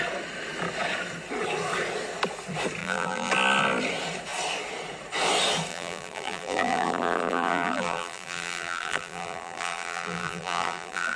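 Lions growling and snarling as they pull down a Cape buffalo. Two drawn-out calls rise over the growling, one about three seconds in and a longer one about seven seconds in.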